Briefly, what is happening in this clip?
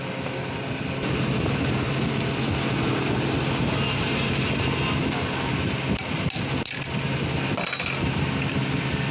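Metal knocks and clinks from a manual steering box and its parts being worked on in a vise.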